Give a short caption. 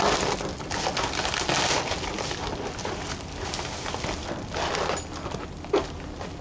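Plastic mailer bag crinkling and rustling as it is handled and opened.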